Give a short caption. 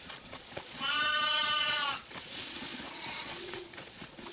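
Zwartbles sheep bleating: three long bleats, the last the longest.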